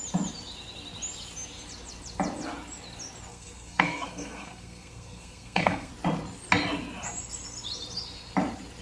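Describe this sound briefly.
Wooden spatula stirring strips of beef liver and onion in a frying pan.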